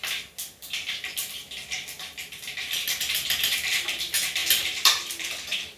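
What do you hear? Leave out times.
Mustard seeds and urad dal spluttering in hot coconut oil in a kadai.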